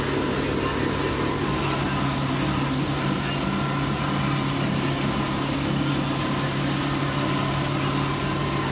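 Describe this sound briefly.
UTB 445 DT tractor's diesel engine running steadily under load, heard from inside the cab, as it drives a rear mulcher chopping corn stalks.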